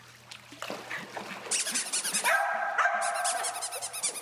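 A dog barking in a fast, unbroken run of high barks and yips, starting a little under two seconds in.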